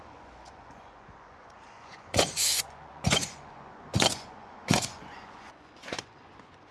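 Pneumatic roofing nailer firing five times, about a second apart, nailing an asphalt shingle to the roof deck.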